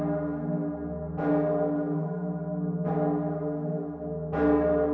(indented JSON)
{
  "title": "Sens, France - Savinienne et Potentienne",
  "date": "2010-12-24 23:55:00",
  "description": "The two very big bells of the Sens cathedral.\n0:46 mn : the first stroke. The first bell, The Savinienne.\n2:33 : the second bell, the Potentienne.\nRecorded into the tower by -17°C ! It was extremely loud (135 dB, but it was said to us). Doves were flattened on the ground ! The first time they rang after 35 years of silence, an old person was crying, thinking the pope was dead.\nThese two bells are the few ones on the top of bells. Optimally to listen very loud, as it was inside.\nRecord made with Nicolas Duseigne on the christmas mass.",
  "latitude": "48.20",
  "longitude": "3.28",
  "altitude": "76",
  "timezone": "Europe/Paris"
}